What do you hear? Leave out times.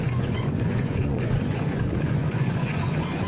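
Motorcycle riding along at a steady pace, its engine and the wind and road noise making a constant rumble and hiss on a phone camera's microphone.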